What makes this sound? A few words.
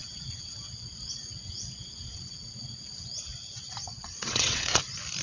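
cricket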